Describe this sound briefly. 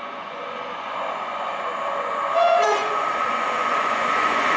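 Great Western Railway Class 158 diesel multiple unit approaching and passing through the station at speed, getting steadily louder.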